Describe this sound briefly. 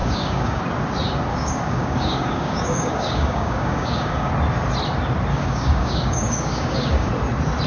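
Small bird chirping.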